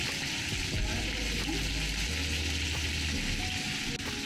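A pot of tomato sauce with vegetables bubbling and sizzling steadily over a gas burner while a spoon stirs it, with a couple of light knocks of the spoon against the pot.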